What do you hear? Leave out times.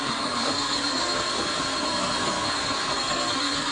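3D printer running.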